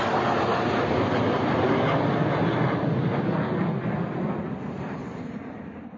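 Sukhoi fighter jets passing overhead, their engines' roar fading steadily over the last few seconds as they fly away.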